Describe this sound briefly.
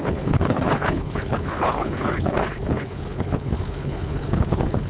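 Small single-engine propeller plane's piston engine running at low power while the aircraft rolls along the runway and taxis, heard from a camera on the tail.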